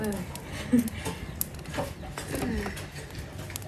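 Low, brief voices with a few short clicks and knocks.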